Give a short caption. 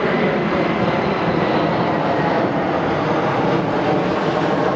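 Police car siren over steady road traffic noise.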